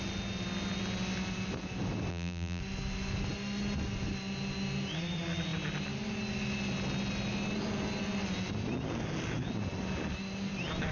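Quadcopter drone's propellers buzzing steadily, the pitch stepping up and down as the motors change speed, with a high steady whine and a rough low rumble underneath.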